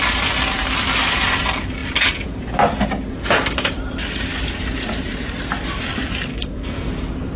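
Beet seeds pouring onto a plastic sprouting tray with a dense rattle, then a few sharp knocks of the plastic tray being handled. From about three and a half seconds in, tap water runs into the tray for a couple of seconds, then stops.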